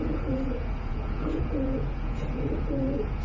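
A bird cooing: a series of low, rounded coos about once a second, over a steady low hum.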